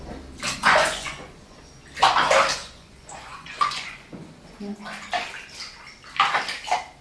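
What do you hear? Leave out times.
Water splashing in a bath as a baby monkey is washed.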